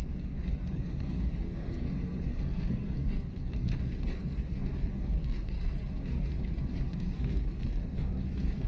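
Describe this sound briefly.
Vehicle on the move: a steady low rumble of engine and road noise while driving.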